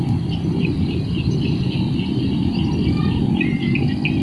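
Insects chirping, with a few short bird-like chirps, over a low steady rumble.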